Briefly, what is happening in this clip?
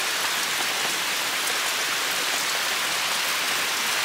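Steady rain falling, a loud even hiss that does not let up.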